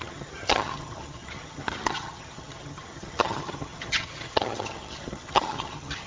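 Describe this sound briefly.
A long baseline tennis rally.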